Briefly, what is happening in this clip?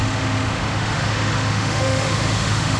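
Caterpillar 335 next-gen excavator's diesel engine running steadily while it works.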